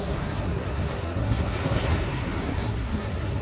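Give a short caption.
Freight train of autorack cars rolling past.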